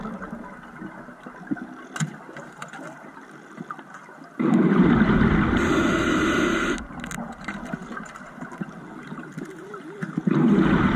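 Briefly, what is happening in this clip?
Scuba diver breathing underwater through a regulator.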